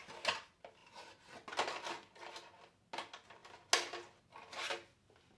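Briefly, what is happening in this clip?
A thin plastic jug being cut open by hand, the plastic crackling and clicking in irregular bursts with short pauses.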